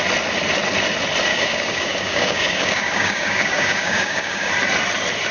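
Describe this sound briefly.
Small bench linisher (belt sander) running, with a steel bar held against the abrasive belt: a steady grinding hiss over the electric motor's hum. The belt is a broken one re-joined with glue at its overlapping seam.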